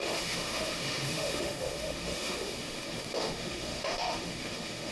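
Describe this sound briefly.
Pork, onions and scallions sizzling in a hot stainless steel wok, stirred with a slotted metal spatula that scrapes and clacks against the pan.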